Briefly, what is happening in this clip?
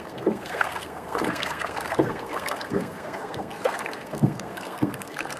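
Water slapping and splashing against the bow hull of a Duffy electric boat under way, in irregular slaps over a steady wash.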